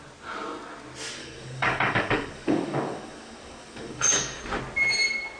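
A door being unlocked and opened. First comes a quick run of rattling clacks about one and a half seconds in, then a loud sharp clack about halfway through. A short high ringing note follows before the door swings open.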